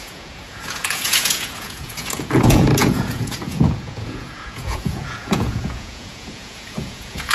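Truck cab door being opened: a rattle of handling about a second in, then a heavy thump as the door comes open, followed by a few lighter knocks and a sharp click near the end.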